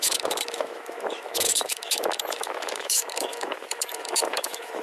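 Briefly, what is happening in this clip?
Scraping, rattling and clicking as a wooden post and its metal base sleeve are handled and fitted in a hole in the ground, with loose soil.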